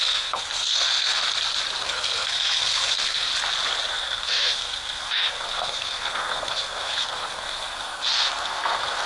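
Outdoor bush ambience at a waterhole: a steady high-pitched hiss with short high calls several times.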